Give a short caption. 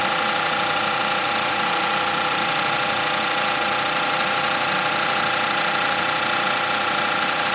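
Lagler Hummel 8-inch floor belt sander's electric motor starting up with a rising whine.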